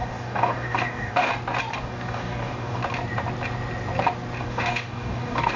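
Irregular taps and knocks of a marker and hand against a whiteboard as a letter is wiped off with a cloth, over a steady low hum.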